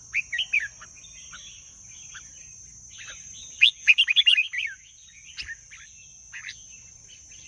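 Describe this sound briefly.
Red-whiskered bulbul singing.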